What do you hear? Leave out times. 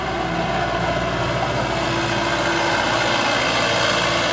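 Bobcat S630 skid-steer loader's diesel engine running steadily as it drives and lifts its bucket arms.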